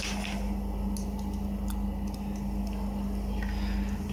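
A steady low electrical hum with a few light clicks and taps from plastic multimeter test probes and leads being handled.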